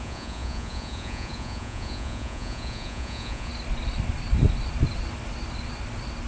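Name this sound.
insect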